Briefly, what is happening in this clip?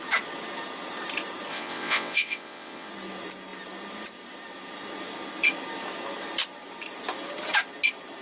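Irregular small metallic clicks and clinks, a few at a time with gaps between, as hand tools and loose metal parts are worked against a metal shaper's gearbox casing.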